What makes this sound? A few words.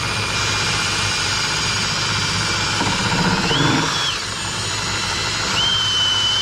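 power tool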